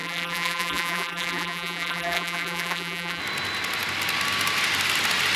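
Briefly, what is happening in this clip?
HO scale model train cars rolling past on sectional track with plastic roadbed, making a steady hiss and rumble of small wheels on rail.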